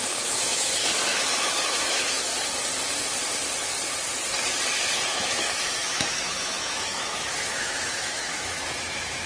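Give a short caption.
Pork loin chops frying with onions and green peppers in a pan, a steady sizzle that slowly dies down.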